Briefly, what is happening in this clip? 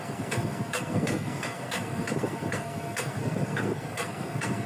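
Metal hooks and snap clips clicking and clinking against a stainless-steel longline hook rail as they are hung by hand, over a steady machine hum.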